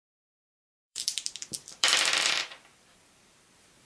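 A handful of plastic polyhedral dice clattering on a wooden table: a quick run of sharp clicks, then a dense rattle for about half a second as they tumble and settle.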